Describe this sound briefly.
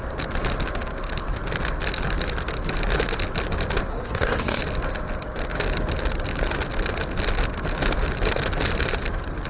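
Road noise of a moving car, heard from inside the cabin: a steady low rumble of engine and tyres on asphalt.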